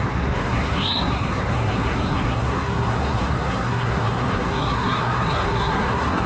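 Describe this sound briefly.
Steady distant road traffic noise.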